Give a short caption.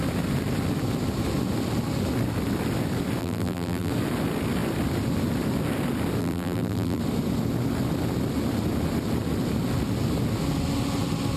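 Hexacopter's six electric motors and propellers humming steadily, heard from its onboard camera with wind rushing over the microphone.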